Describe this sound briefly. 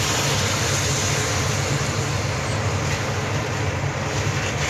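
Hot oil sizzling steadily as a round of flatbread dough deep-fries in a pan.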